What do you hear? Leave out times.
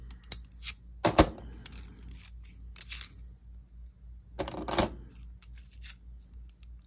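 Kennedy half dollars clinking against one another as they are flipped one at a time and set on a stack.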